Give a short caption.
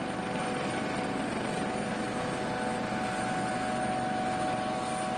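Airbus AS365 N3 Dauphin 2 helicopter flying close by, its twin turbine engines and rotors running with a steady high whine and steady blade tones, growing gradually louder.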